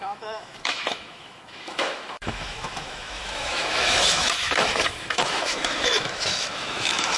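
Skateboard wheels rolling on concrete, the rumble building from about a third of the way in, with three loud sharp clacks of the board hitting the ground around the middle. A couple of lighter knocks come earlier.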